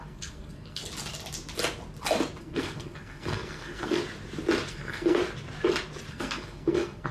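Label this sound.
chewing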